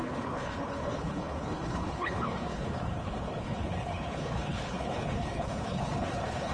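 Steady outdoor street rumble; near the end a Brno tram's electric traction motor whine starts to rise as the tram comes up.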